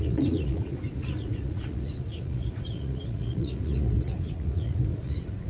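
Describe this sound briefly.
Small birds chirping over and over in short, high notes, above a steady low rumble.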